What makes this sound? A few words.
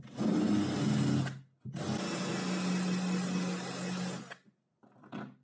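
cordless drill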